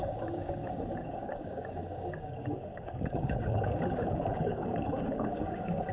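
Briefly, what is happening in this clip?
Muffled bubbling and rumble of scuba divers' exhaled air bubbles, heard underwater through a camera housing.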